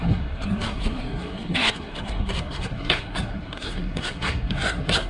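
Steel trowel scraping and cutting mortar on a mortar board, a run of short, irregular rasping strokes.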